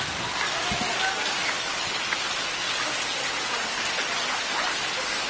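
Water from a garden fountain splashing steadily, an even patter of falling water.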